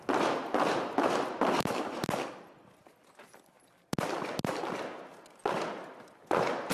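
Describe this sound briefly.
Pistol shots fired in fast strings of several rounds with short pauses between, each crack trailing off in an echo.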